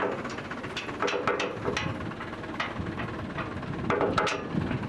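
A vehicle driving along a rough dirt road, its engine running under a rattling body, with irregular knocks and clatters every half second or so as it jolts over bumps.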